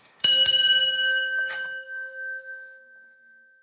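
Small metal bell hanging on a wooden front door, rung by hand: two quick strikes, then a clear ringing tone that fades away over about three seconds.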